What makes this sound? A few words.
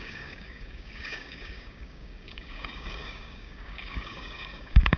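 kayak paddle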